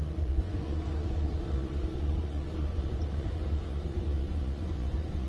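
Boeing 747-8F's four GEnx turbofan engines running at low power as the freighter rolls along the runway: a steady low rumble with a steady hum above it.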